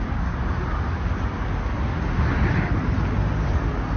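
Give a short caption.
Outdoor town ambience: a steady wash of background noise with a low rumble, like distant street traffic.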